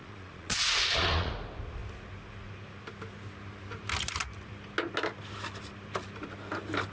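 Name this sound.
suppressed rifle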